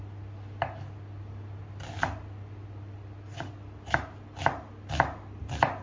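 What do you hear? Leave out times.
Kitchen knife slicing a peeled onion on a wooden chopping board: about eight cuts, each ending in a sharp knock of the blade on the board.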